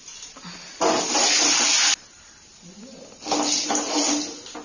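Hot oil sizzling and spluttering in a wok as mustard seeds pop and tempering ingredients are dropped in. A loud hiss starts suddenly about a second in and cuts off abruptly a second later, then a second, softer stretch of hiss comes near the end.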